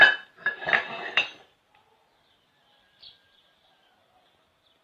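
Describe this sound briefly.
Steel spur gears and steel bearing-housing plates being handled, clinking and knocking metal on metal.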